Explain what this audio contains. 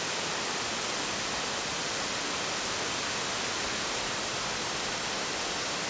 Soundscapes > Nature
Waterfall on International Falls trail
Slightly downstream and facing the largest drop on a series of waterfalls along the International Falls trail near the White Pass summit at the Canada-US border. Recorded on a Zoom H2n in 90-degree stereo mode.
alaska, field-recording, hiking-trail, international-falls, river, skagway, south-klondike-highway, water, waterfall, white-pass-summit